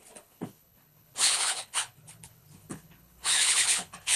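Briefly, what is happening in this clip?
Hands-on cabinet assembly: scattered knocks and clicks of wooden cabinet parts and drawer hardware being handled and fitted.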